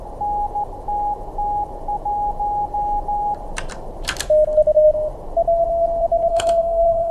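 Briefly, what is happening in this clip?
Morse code at 25 words per minute from Morse Runner's simulated CW contest. Two tones at different pitches take turns: the operator's own sending and the simulated station's replies.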